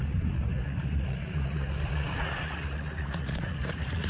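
Sailboat under way: a steady rush of wind and water with a constant low hum underneath, and a few sharp light clicks a little past three seconds in.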